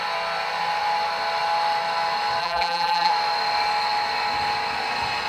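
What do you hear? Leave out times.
Model freight train running along the layout's track: a steady whir of the locomotive's motor and the wagons' wheels rolling on the rails, with a few faint held tones.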